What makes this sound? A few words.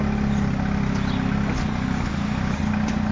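car engine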